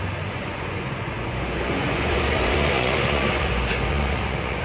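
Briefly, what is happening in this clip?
A heavy vehicle passing by.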